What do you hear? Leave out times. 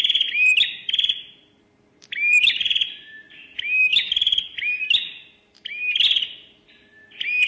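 Prenjak calling.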